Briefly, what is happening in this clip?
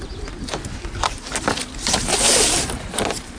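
A scattered series of about a dozen sharp clicks and knocks over a low outdoor rumble.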